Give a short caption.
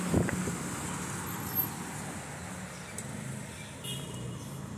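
Street traffic: car engines running and cars passing on a city street.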